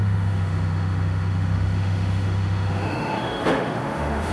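A low steady drone that shifts pitch in a couple of steps, with one short loud swish about three and a half seconds in.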